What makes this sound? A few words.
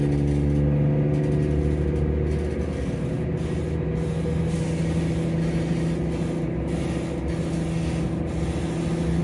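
train diesel engine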